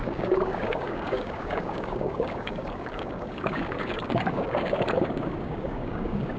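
Muffled water sound heard underwater: a steady wash with soft gurgles and small scattered ticks, as the seal swims through the sardine shoal.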